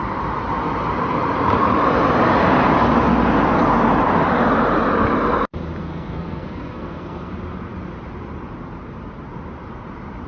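Road traffic noise: the rush of a vehicle's tyres and engine swells about a second in and cuts off abruptly around halfway, leaving a quieter steady outdoor background noise.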